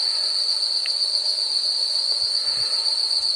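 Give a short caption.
Insect chorus: a steady, high-pitched, finely pulsing trill, with a few faint short chirps here and there.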